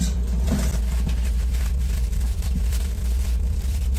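Light rustling and small clicks as a woven shopping bag and the wrapped items in it are rummaged through, over a steady low hum.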